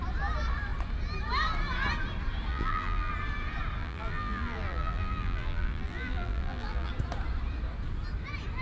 National Chung Hsing University, Taichung City - holiday
holiday, Many families are on the grass
29 April, ~16:00